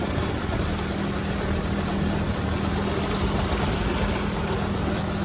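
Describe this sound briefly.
Coleman RTK100 go-kart's small single-cylinder engine, speed governor removed, running steadily while the kart drives along.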